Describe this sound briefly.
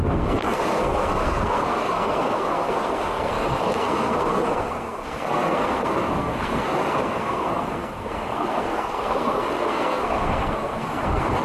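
Small wind-driven waves breaking and washing up onto the shore in a steady rush, with gusts of wind buffeting the microphone.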